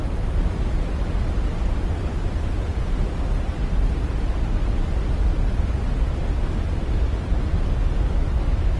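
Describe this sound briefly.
Whitewater rapids below a small waterfall, rushing steadily. The water makes an even wash of noise with a deep rumble underneath.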